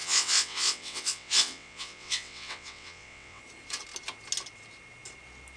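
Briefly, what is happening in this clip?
Fan frame being slid between the two metal fin stacks of a Silverstone Heligon HE01 CPU cooler, rubbing and clicking against the fins.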